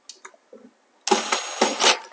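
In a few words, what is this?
impact driver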